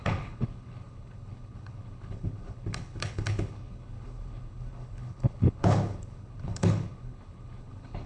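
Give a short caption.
Scattered clicks and taps of metal tweezers and the opened tablet's metal frame being handled on a wooden desk.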